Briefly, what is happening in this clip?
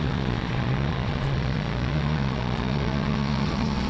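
Triumph Street Triple RS three-cylinder engine pulling under way at low road speed, heard from the rider's seat over wind noise. Its note climbs steadily as the bike gathers speed.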